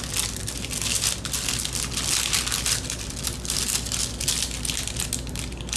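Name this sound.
paper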